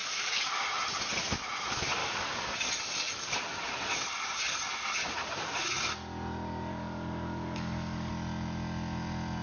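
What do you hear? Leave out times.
Compressed-air blow gun blowing out a car's air filter housing.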